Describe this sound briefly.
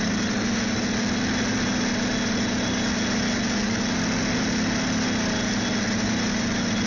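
TBS Discovery quadcopter's electric motors and propellers droning steadily, heard from the onboard camera.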